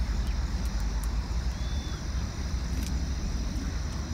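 Smoke firework burning steadily with a faint hiss, under a steady low rumble of wind on the microphone; a single sharp click about three seconds in.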